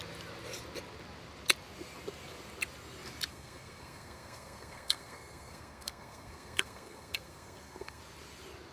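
Someone chewing food with wet mouth clicks and lip smacks: about ten sharp clicks at uneven intervals over a faint low background rumble.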